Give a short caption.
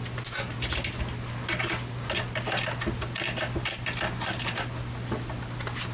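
Hand-cutting threads on a steel ball screw end with a 3/8-24 die turned by an adjustable wrench: irregular metallic clicks and ticks in short clusters as the wrench and die are worked around the shaft.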